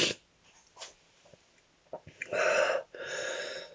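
A man breathing hard and audibly through his mouth while the burn of a superhot chili pepper peaks. There is one breath at the start, a short pause, then three heavy breaths in quick succession near the end.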